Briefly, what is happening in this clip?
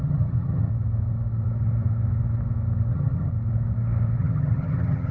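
Ferrari California's V8 exhaust at a steady low-rev cruise, over road rumble from a rough surface.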